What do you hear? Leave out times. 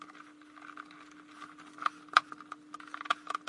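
Small clicks, taps and scrapes of a screwdriver and wires being worked into the screw terminals of a small relay module inside a wooden box, over a steady low hum.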